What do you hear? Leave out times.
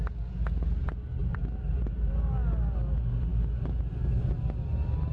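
Fireworks display.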